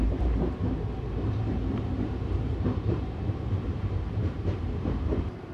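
A moving vehicle, most likely a train: a loud, heavy rumble with steady rattling and clatter that cuts in suddenly and eases a little just before the end.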